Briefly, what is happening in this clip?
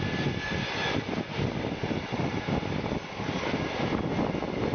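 Long freight train of covered wagons hauled by an electric locomotive passing on a main line: a loud, steady rumble and clatter of steel wheels on the rails, with a thin high ringing that comes and goes.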